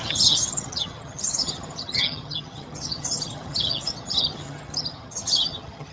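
Small birds chirping, short high calls repeating about twice a second.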